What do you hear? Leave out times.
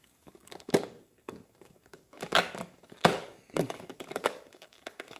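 Hands handling plastic packaging and charger cables: irregular rustles, clicks and small knocks.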